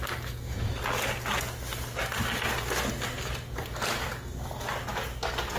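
Wood pellet litter crunching and shifting under a Great Bernese puppy's paws as it walks about in the litter box: a run of irregular small clicks and crackles, over a steady low hum.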